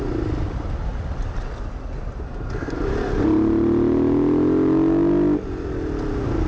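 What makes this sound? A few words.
vehicle horn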